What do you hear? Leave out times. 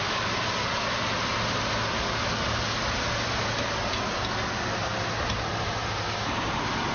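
John Deere 9RX four-track tractor running steadily under load as it pulls a Horsch cultivator and seed drill through tilled soil.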